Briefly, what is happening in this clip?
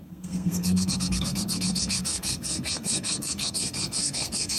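Pencil-top rubber eraser rubbed quickly back and forth on sketchbook paper, lifting pencil lines from an ink drawing.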